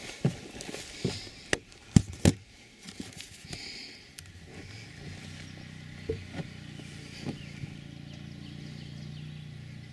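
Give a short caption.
Handling noise from a camera being carried and set down: a run of knocks and bumps.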